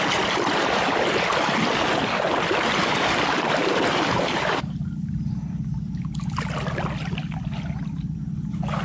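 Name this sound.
wading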